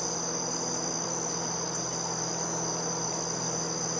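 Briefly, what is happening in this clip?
Insect chorus outdoors: a continuous high trilling with a faint pulsing beneath it, over a steady low hum.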